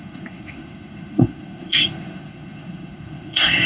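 Soft mouth sounds of tasting a sip of whisky: a few separate lip and tongue smacks and clicks, then a louder breath near the end.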